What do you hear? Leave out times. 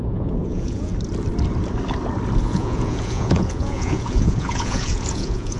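A plastic folding kayak out on the water: low wind rumble on the bow-mounted action-camera microphone, water noise around the hull, and a few light knocks and splashes scattered through.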